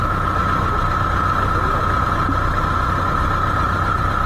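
Tractor engine idling steadily: a constant low rumble with a steady hum above it.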